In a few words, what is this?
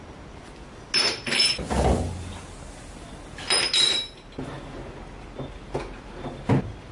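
kitchen cleaning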